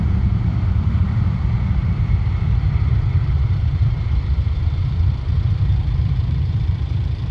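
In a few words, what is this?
jet airliner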